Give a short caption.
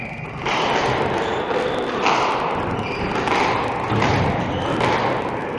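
Squash rally: the ball being struck by rackets and hitting the court walls in a run of sharp, echoing thuds at an irregular pace.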